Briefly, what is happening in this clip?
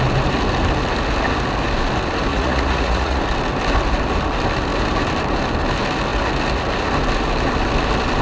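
Steady road noise inside an Isuzu MU-X driving on a rain-soaked highway: hiss from the tyres on the wet road and rain, over the engine running.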